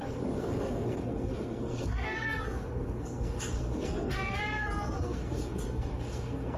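A cat meowing twice. Each meow rises and then falls and lasts under a second, and the two come about two seconds apart.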